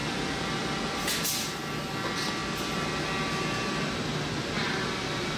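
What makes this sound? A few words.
machinery hum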